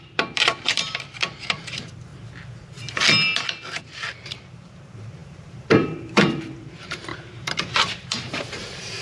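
Steel pry bar clinking and clanking against a 2017 Ram 2500's seized front wheel bearing hub as it is levered loose from the steering knuckle. The sound is a scattered series of sharp metallic knocks, the loudest ringing briefly about three and six seconds in.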